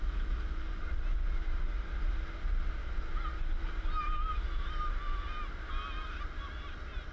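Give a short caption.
Wind buffeting the microphone of a camera riding on the back of a pickup truck on a gravel dirt road, a steady heavy rumble with the vehicle's road noise underneath.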